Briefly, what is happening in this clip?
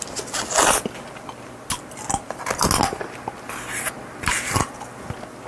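Close-miked chewing of soy-marinated stone crab.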